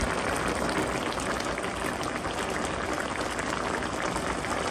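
Skate braise in a chili-soy sauce simmering in a frying pan, the sauce bubbling and crackling steadily.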